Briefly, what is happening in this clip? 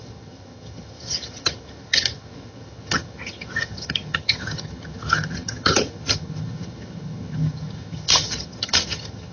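Glossy slime being stretched and pressed by hand, giving a string of sharp clicks and small pops.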